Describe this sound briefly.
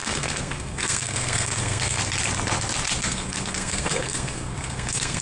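Plastic bags crinkling and rustling as they are handled and shaken out, tipping dry, crumbly bait ingredients into a pot.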